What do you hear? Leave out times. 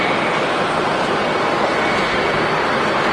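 Steady roar of airliner engines with a faint high whine: an ATR 42-600 turboprop at takeoff power on its takeoff roll and lift-off, with a twin-jet airliner taxiing close by.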